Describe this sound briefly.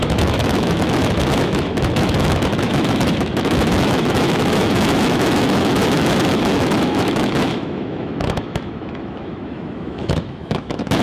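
Aerial fireworks shells bursting, many sharp bangs in quick succession.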